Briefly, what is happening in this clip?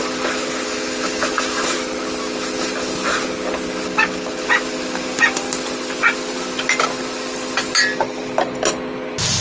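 Grated Indian gooseberries sizzling as they fry in a non-stick pan, with a spoon stirring and scraping against the pan in frequent sharp clicks. A steady low hum runs underneath.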